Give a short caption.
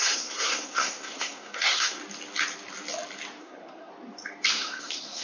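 Plastic snack packet crinkling in quick crackly bursts as it is handled.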